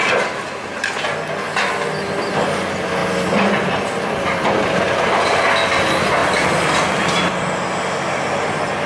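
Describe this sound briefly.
High-reach demolition excavator at work: a steady diesel engine and hydraulic drone, with irregular crunches, cracks and clatter of concrete being crushed and rubble falling.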